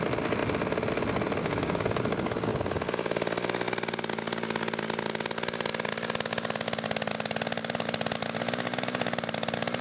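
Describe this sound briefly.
DLA 56 single-cylinder two-stroke gasoline model-aircraft engine running steadily on a test stand, turning a wooden propeller and exhausting through a can muffler.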